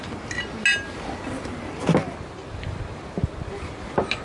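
Tableware clinking during a meal: spoons, plates and cups knocking together. A sharp ringing clink about a second in, a duller knock about two seconds in, and two lighter clicks near the end.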